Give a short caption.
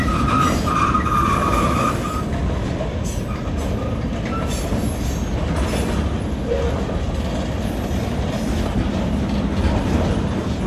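Vermont Railway freight cars rolling past: a steady rumble of steel wheels on the rails.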